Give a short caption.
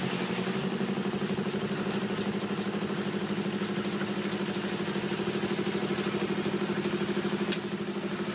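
An engine running steadily at an even speed.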